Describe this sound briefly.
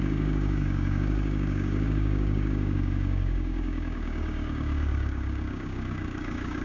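Land Rover 110's engine running under way, heard from inside the cab, its note stepping up and down several times with changes of speed and gear.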